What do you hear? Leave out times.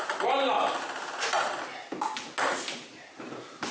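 Table tennis rallies: the plastic ball clicking back and forth off rubber bats and the Cornilleau table in quick runs, with short pauses between points.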